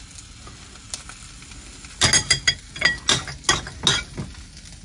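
Metal kitchen tongs clinking against a ceramic bowl and a stainless steel frying pan while spaghetti is lifted from one to the other. After a quiet start comes a quick run of about eight sharp clinks over two seconds.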